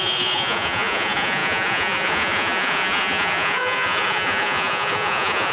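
Busy road traffic with trucks and a bus passing close by, engines running over steady road noise. Vehicle horns toot, once near the start and again about three and a half seconds in.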